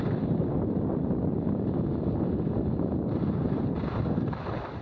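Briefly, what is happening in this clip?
Wind buffeting an action camera's microphone while skiing downhill, mixed with the hiss of skis running over packed snow.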